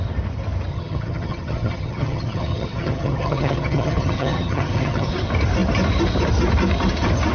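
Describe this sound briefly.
Narrow-gauge saddle-tank steam locomotive working past with wooden carriages.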